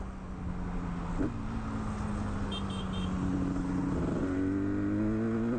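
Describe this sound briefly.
Yamaha RD350's air-cooled two-stroke parallel-twin engine, breathing through an RD400 exhaust, running under way. Its note holds fairly steady.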